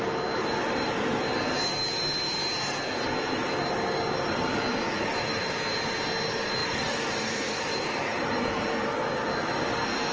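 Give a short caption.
Bissell upright carpet cleaner switched on.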